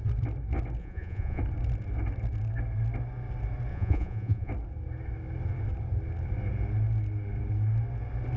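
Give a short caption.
Rally car's engine running under load on an off-road trial section, the revs rising and falling, heard from a camera fixed to the bonnet. Scattered sharp knocks and rattles from the car are heard along the way.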